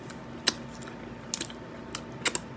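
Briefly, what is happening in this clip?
Cooked crab being eaten by hand: a handful of small sharp clicks and cracks of shell being bitten and pulled apart, with quiet chewing.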